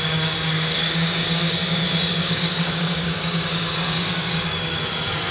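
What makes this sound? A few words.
quadcopter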